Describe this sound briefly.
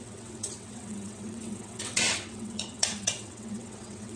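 Eggs cooking in a simmering tomato-onion masala in a non-stick pan: the sauce bubbles and spits, with a handful of short sharp pops over a low steady hum.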